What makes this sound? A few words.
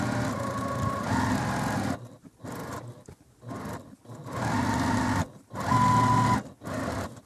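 sewing machine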